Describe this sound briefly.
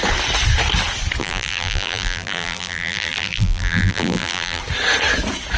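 Hikers' footsteps on a stony mountain path: irregular scuffs and knocks of boots on loose rock.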